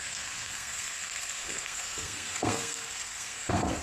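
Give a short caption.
Chopped dandelion, nettle and ground elder frying in oil in a frying pan, a steady low sizzle.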